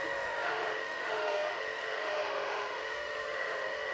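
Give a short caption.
Electric dog-grooming clippers with a #10 blade running steadily, a buzzing hum that rises and falls a little as they pass through the coat on a Schnauzer's head.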